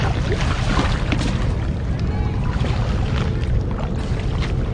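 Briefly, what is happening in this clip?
Shallow river water sloshing and splashing around a wading man's legs and a woven bamboo scoop basket as he sweeps it through the water, in short irregular splashes over a steady low rumble.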